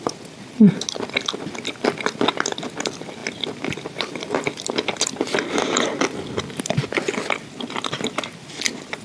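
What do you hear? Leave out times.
Close-miked chewing of a mouthful of white chalk paste, with many irregular crunches and wet mouth clicks.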